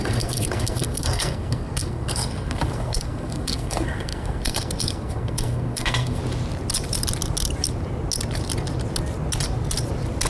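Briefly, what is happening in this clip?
Poker chips being handled at the table, giving scattered, irregular sharp clicks and clacks over a low steady hum.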